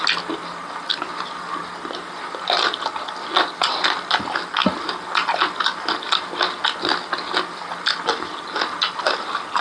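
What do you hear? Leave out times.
Close-miked chewing of beef tripe and rice.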